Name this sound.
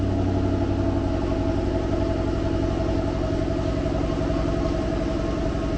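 car engine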